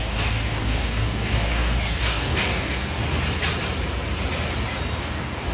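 A steady low rumble, with a few short rustles from a large plastic tarpaulin being handled and spread on concrete, about a half, two, two and a half and three and a half seconds in.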